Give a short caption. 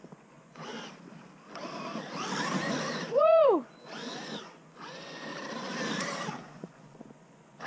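Traxxas Maxx RC monster truck's brushless electric motor whining in repeated bursts as the throttle is blipped on and off, its wheels spinning and spraying through snow.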